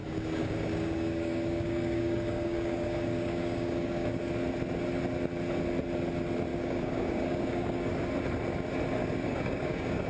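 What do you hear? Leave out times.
Motorboat's outboard engine running at speed.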